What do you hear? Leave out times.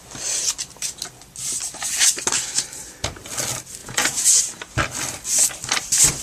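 Handheld ATG adhesive tape gun run along the edges of a cardstock layer: an uneven string of sharp clicks and short rasps, with paper handling on a cutting mat.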